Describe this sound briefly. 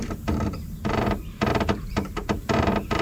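Fishing reel being wound in short, uneven bursts of whirring as a lure is retrieved.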